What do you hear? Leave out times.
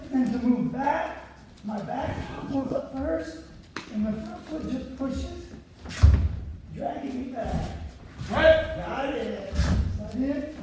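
Dull thuds of kicks and feet landing on taekwondo chest protectors and foam mats in a large hall.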